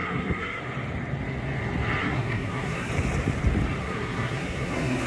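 Tugboat's diesel engine droning steadily as it pushes a barge through the canal, with wind buffeting the microphone and choppy water.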